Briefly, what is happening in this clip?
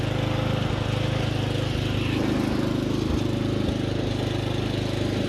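1998 Murray 12.5 hp riding mower's engine running steadily as the mower drives along.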